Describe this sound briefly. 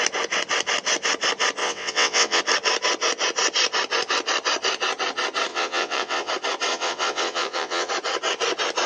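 Handheld portable radio used as a spirit box, sweeping rapidly through stations.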